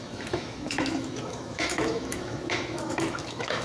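Cooking oil being poured from a plastic bottle into an open tin can, with irregular sharp clicks and glugs.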